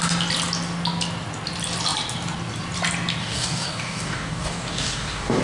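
Water dripping in a tiled washroom: scattered small drips over a steady low hum, with a sharper knock about five and a half seconds in.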